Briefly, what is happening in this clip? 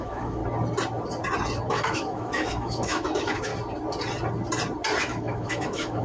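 A spoon clinking and scraping in a cooking pot while stirring turkey stuffing, with irregular knocks against the pot over a steady low hum.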